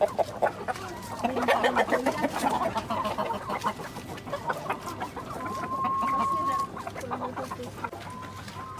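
Domestic chickens clucking in short quick runs, loudest about two seconds in, with one flat, held call lasting about a second around six seconds in.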